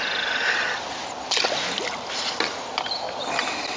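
Short sharp clicks and knocks from handling a small carp as it is unhooked by hand over the landing net and put away. The loudest click comes about one and a half seconds in.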